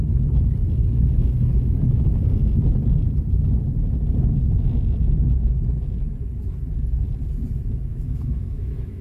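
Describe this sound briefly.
Low, steady rumble of a car driving on a rough dirt road, heard from inside the cabin.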